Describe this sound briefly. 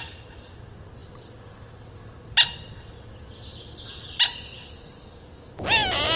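Cooper's hawk calls: a fast run of harsh, evenly spaced kac-kac-kac notes.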